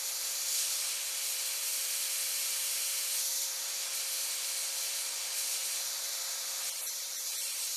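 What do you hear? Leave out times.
Handheld hot air rework gun blowing a steady hiss of hot air onto a circuit board, with a faint steady tone beneath, as it melts the solder holding a corroded USB-style connector.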